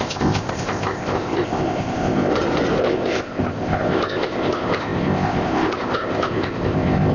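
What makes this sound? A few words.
steam train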